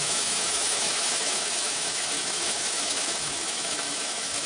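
Ginger paste sizzling steadily in hot oil in a metal kadai, a wet paste just added to the pan and giving off steam.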